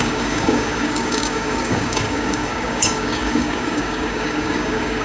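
Sfenj, rings of Moroccan yeast dough, frying in hot oil with a steady low sizzle and a sharp click about three seconds in.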